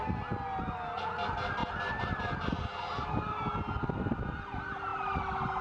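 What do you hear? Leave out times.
Several fire truck sirens wailing at once, each rising and falling in pitch out of step with the others.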